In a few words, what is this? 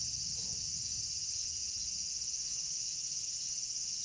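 insects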